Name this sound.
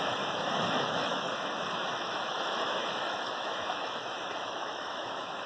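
sea waves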